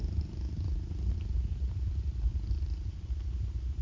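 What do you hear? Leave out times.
Car cabin rumble from driving slowly over a rough gravel and dirt road, with frequent sharp knocks and thumps as the tyres and suspension hit stones and bumps.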